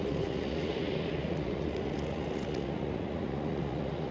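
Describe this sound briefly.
Boeing 767-300 jet engines running at low taxi power, heard from a distance as a steady rumble with a thin steady whine, slowly getting quieter.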